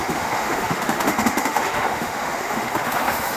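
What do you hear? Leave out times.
A freight train's wagons passing close by at speed.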